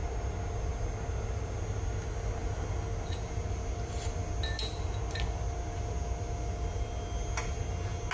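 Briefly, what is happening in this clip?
Nargesa CC90 tube bender bending aluminum square tubing: a steady low machine hum with scattered clicks and clanks of the tube and tooling.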